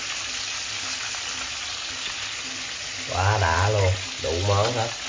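Food sizzling in hot oil in a pan: a steady frying hiss.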